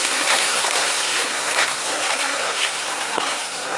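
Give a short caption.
Footsteps through dense forest undergrowth, with irregular small crackles and snaps of twigs and debris underfoot over a steady hiss.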